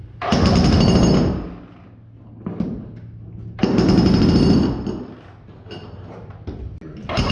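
Electric jackhammer (Hilti demolition breaker) hammering into a tiled concrete floor slab in three bursts of about a second each, with short pauses between them.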